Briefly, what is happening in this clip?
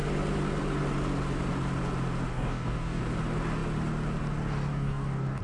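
Subaru BRZ's 2.0-litre flat-four engine heard from inside the cabin while driving on a freshly flashed Open Flash Tablet tune. It runs with a low steady note.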